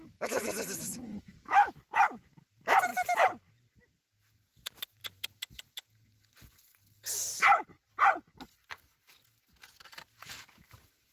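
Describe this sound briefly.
German hunting terrier (Jagdterrier) barking and yipping in short bouts while working a fox earth, mixed with sharp scratching and clicking sounds.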